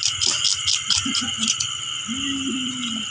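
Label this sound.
knife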